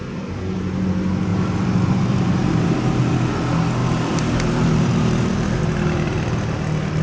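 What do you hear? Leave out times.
A motor vehicle passing by.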